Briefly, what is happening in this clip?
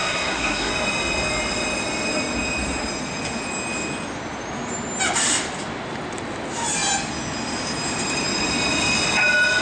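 Electric trams at a street stop: a high whine of several steady tones that glide in pitch in places, with steel wheels squealing on the rails.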